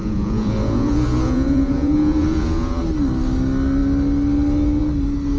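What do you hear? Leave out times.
Honda CB300R's 286 cc single-cylinder engine under way, its pitch repeatedly climbing under throttle and dropping back as the bike accelerates and changes gear.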